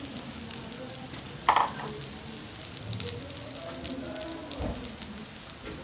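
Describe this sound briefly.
Beaten egg with chopped tomato and onion sizzling in hot oil in a non-stick frying pan.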